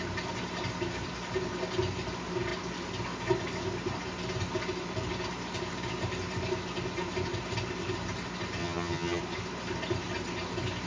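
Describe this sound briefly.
The pump of a 200-gallon aquarium running steadily, with a low hum and water trickling and burbling over it.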